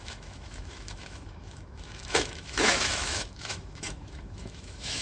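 A large black plastic bag rustling and crinkling as it is handled, in short bursts: a quick crinkle about two and a half seconds in, a longer rustle for about a second right after, and another near the end.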